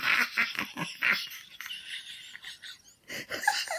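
A woman laughing hard, trailing off after about a second, then a few short high-pitched laughing sounds near the end.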